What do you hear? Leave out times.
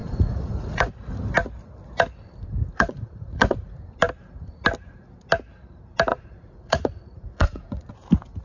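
A wooden baton striking the spine of a D2-steel fixed-blade bushcraft knife, the Holtzman's Gorilla Survival Bushwhacker, driving the blade down through a log. A couple of lighter knocks.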